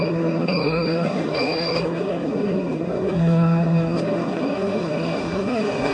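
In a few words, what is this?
reversing beeper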